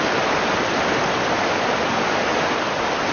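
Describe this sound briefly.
Steady rushing of a shallow, rocky stream, its current running over riffles.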